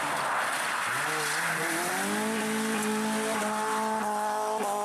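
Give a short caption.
Rally cars driven hard one after another on gravel: engines revving, their pitch rising and falling again and again with gear changes and corners, over the hiss of tyres on loose gravel.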